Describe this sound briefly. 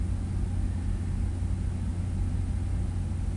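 Steady low hum and rumble of background noise, with a faint hiss above it and no other events.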